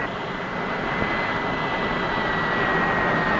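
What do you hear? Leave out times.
Jet aircraft engine running throttled back on the landing approach: a steady rushing noise with a thin high whine that slowly falls in pitch.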